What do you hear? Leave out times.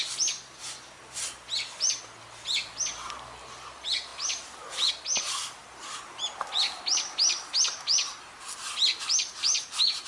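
A sticky lint roller rolled in repeated strokes over a Shiba Inu's fur, each stroke giving a quick run of high squeaks and crackles as the adhesive sheet peels off the coat.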